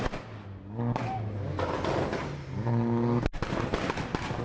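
VW Golf R's turbocharged four-cylinder engine revved in sharp blips, three times, each lift-off followed by a string of loud pops and crackles from the exhaust. The cracking runs on thickly near the end.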